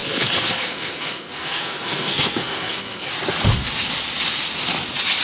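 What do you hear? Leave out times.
Rustling of a nylon backpack and a plastic bag being rummaged through by hand, with small crinkles and clicks throughout and a couple of dull knocks.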